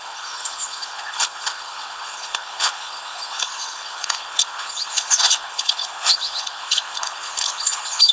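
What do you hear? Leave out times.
Great tits and blue tits at a feeder: scattered short, high chirps and ticks, some in quick runs, over a steady hiss.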